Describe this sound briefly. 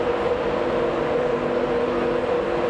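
Class 91 electric locomotive running at the platform: a steady hum with several held tones, the strongest mid-pitched, over an even rushing noise.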